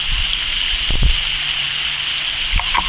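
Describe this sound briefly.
Steady watery hiss outdoors, with scattered small clicks and splashes from a dog swimming across a pond.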